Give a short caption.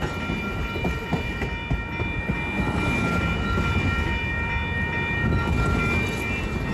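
A bilevel passenger train passes a level crossing, its wheels clattering over the rails with a few heavy knocks, while the crossing's warning bell rings steadily.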